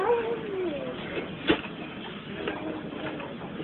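A short, high wordless vocal call that glides up and then down in the first second, followed by a sharp click about halfway through and a few fainter calls later.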